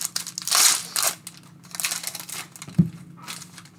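Foil trading-card pack wrappers crinkling and tearing as packs are ripped open by hand, in several short crackles, the loudest about half a second in. A light thump about two and a half seconds in.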